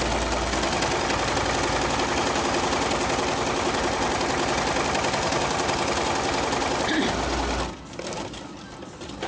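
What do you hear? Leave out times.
Electric sewing machine stitching a seam at speed, its needle running in rapid, even strokes.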